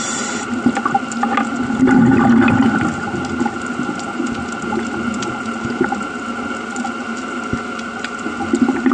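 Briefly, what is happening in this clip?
Scuba diver breathing through a regulator underwater: a short hiss on each inhale.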